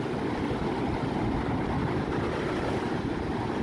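Heavy storm surf at high tide: waves breaking and foamy water washing up the beach in a continuous rushing noise, the swell raised by Typhoon Jenny.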